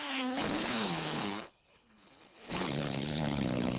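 Two long comic fart sounds, each lasting about a second and a half with a wavering pitch, the second lower than the first.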